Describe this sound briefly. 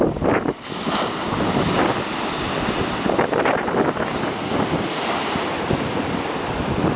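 North Sea waves breaking and washing over a seafront promenade's concrete edge, a continuous rushing surf, with wind buffeting the microphone.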